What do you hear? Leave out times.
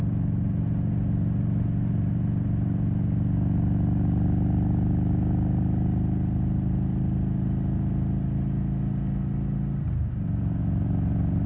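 Harley-Davidson Road King Classic's 96-cubic-inch V-twin with Rush Big Louie mufflers running under way, its pitch climbing slowly.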